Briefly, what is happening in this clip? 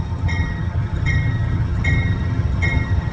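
Amtrak GE Genesis P42DC diesel locomotive arriving slowly at a station platform.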